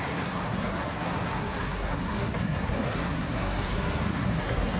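Sportfishing boat's engine running, a steady low rumble.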